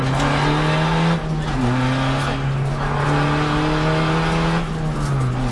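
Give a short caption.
Seat Ibiza TDI rally car's turbodiesel engine pulling hard, heard from inside the cabin. The engine note holds and climbs slowly.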